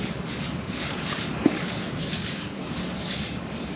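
Small paint roller worked up and down a fibreglass boat hull: a faint, rhythmic swishing of strokes, about two a second, with one short click a little under one and a half seconds in.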